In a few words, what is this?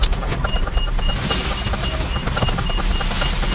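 lorry engine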